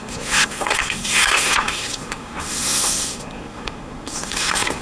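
Paper cards being handled: rustling, a few light taps, and a smooth sliding swish about halfway through as a card is pushed across a surface, with more rustling near the end.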